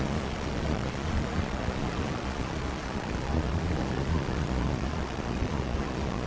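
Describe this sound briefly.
Wind buffeting the camera microphone, a steady low rumbling noise that flutters in level.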